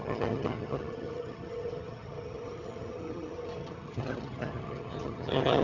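Running sound of a JR West 223 series 2500 EMU with a Hitachi IGBT inverter drive: a steady inverter and traction-motor tone rising slightly in pitch, with a few wheel clicks over rail joints. The motor tone stops about four seconds in, and a louder sound begins near the end.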